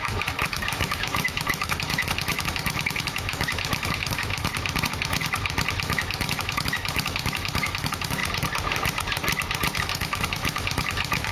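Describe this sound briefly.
Title 5x8 speed bag being punched in a fast, continuous rhythm, rattling against the wooden rebound board.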